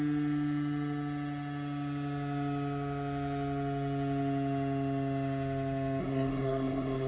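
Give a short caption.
Federal Signal RSH-10 Thunderbeam outdoor warning siren sounding its attack signal: a loud, steady multi-note siren tone that slowly sinks in pitch, its loudness swelling and dipping slightly.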